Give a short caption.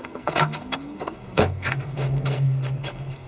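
A few sharp metal clicks and knocks as a small steel die cover and a driver are handled.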